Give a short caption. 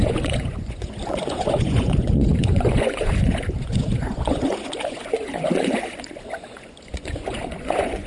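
Paddle strokes from a canoe: a double-bladed paddle dipping and pulling through calm creek water with splashes and drips, over a low wind rumble on the microphone.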